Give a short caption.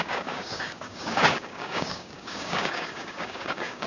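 Drawing pen scratching across paper in short strokes as a word is handwritten.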